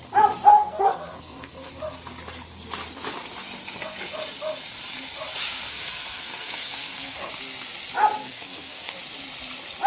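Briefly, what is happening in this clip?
A dog barking in short sharp runs.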